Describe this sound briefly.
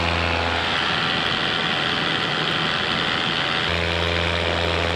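Paramotor engine and propeller running steadily in flight, a loud constant drone.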